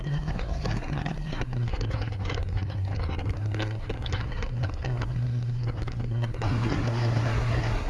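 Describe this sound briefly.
Car engine running on the move.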